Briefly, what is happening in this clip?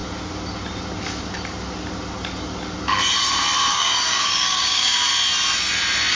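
Handheld circular saw cutting boards.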